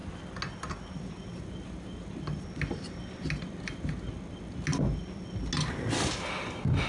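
Screws being fitted with a screwdriver on an amplifier board: scattered light clicks and taps, with a few louder knocks in the second half.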